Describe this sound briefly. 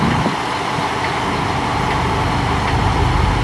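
Heavy diesel engine of a dump truck running steadily under load as its hydraulic hoist tips the bed, with the bulldozer's diesel running alongside.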